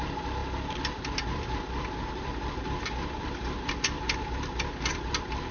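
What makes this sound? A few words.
engine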